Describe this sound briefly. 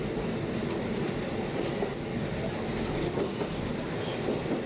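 A KiHa 40 series diesel railcar running, heard from inside the car: a steady diesel engine drone mixed with wheel-on-rail noise and occasional clicks over rail joints and points. Several stretches of high-pitched hiss and squeal come from the wheels as the train takes the curve.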